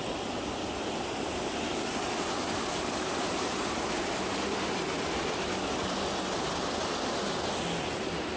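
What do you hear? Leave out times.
Rushing river water.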